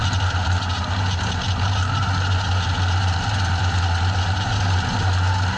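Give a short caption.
Open-wheel dirt-track race car's engine, heard from the in-car camera, running at a steady, unchanging engine speed while the car rolls in the pack on a pace lap.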